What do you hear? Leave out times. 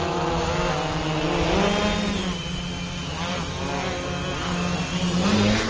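Quadcopter's four brushless motors and 10-inch propellers humming in flight.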